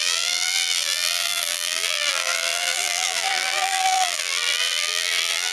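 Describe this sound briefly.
Several 1/10-scale nitro touring cars racing, their small two-stroke glow engines revving high in overlapping whines that rise and fall.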